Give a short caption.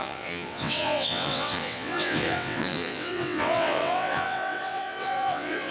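A basketball dribbled on a hardwood court, with players' voices, echoing in a large gym.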